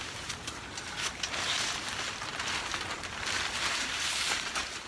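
Pop-up canopy being pushed up from underneath: its tarp top rustles and crinkles as the folding frame unfolds, with a few faint clicks.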